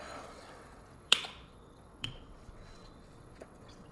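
Plastic water bottle handled and its screw cap opened: two sharp clicks about a second apart, the first the louder, over quiet room noise.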